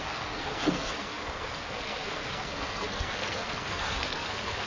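Steady rushing of a flowing creek's water, with one short louder sound about a second in.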